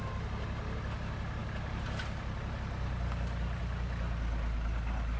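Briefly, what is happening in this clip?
Toyota 80 Series LandCruiser's engine running steadily at low revs under load as the 4x4 crawls slowly up a rock step.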